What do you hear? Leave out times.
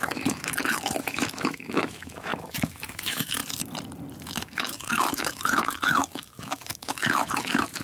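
Close-miked eating sounds of a person biting into and chewing a Goobne Gochu Basasak chili-pepper chicken drumstick.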